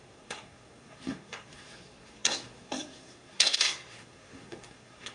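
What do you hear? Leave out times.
A wooden ruler knocking and clattering on a hard, glossy table top as it is swung about and set down. It gives a series of sharp taps.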